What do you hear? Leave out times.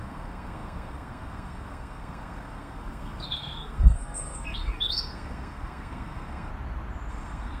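A robin calling in short, high, thin phrases at irregular intervals over a steady background hiss.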